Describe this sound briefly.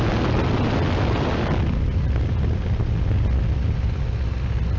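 Biplane engine droning steadily in flight, heard from the open cockpit with wind buffeting the microphone.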